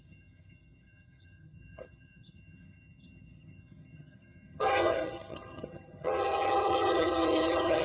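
Norfolk Southern diesel locomotive's air horn sounding a multi-note chord. After a fading earlier note, a short loud blast comes about four and a half seconds in, then a longer blast a second later that tapers off near the end, over a low rumble.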